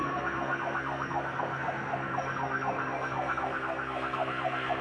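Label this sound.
siren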